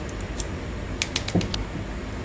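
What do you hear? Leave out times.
Light metal clicks and clinks as the transmission gears and shafts are handled in an aluminium motorcycle engine crankcase half.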